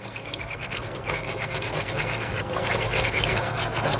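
Steel wool scourer scrubbing the shell of a mud crab under running tap water: quick, repeated scraping strokes over the steady hiss of the water stream, growing louder. It is mud being scrubbed out of the crab's edges.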